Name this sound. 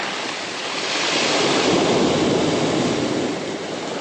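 ocean waves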